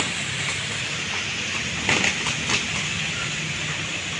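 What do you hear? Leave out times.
Two roosters fighting.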